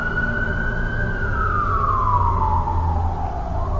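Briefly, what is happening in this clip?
Wailing emergency-vehicle siren, each cycle rising quickly, holding high.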